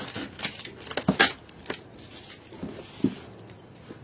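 Parcel being opened by hand: scattered scrapes, taps and rustles as the taped wrapping on a box is picked and cut with a small blade, the loudest scrape about one and a half seconds in.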